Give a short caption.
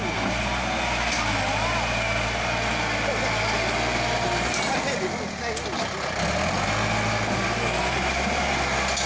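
Kubota compact tractor's diesel engine running steadily under load as its front blade pushes and levels loose soil.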